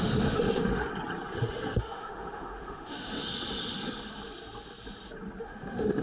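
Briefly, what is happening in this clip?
A scuba diver breathing through an open-circuit regulator underwater.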